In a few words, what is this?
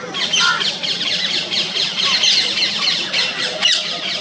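birds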